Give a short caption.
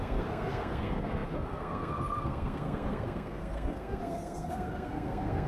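Go-kart engines running under a steady rush of noise, their pitch rising and falling.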